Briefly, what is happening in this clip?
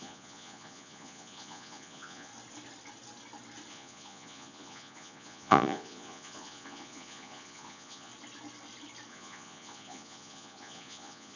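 Kitchen tap running into a stainless steel sink as dishes are rinsed one at a time under the stream, with scattered clanks of a pan and a metal bowl against the sink.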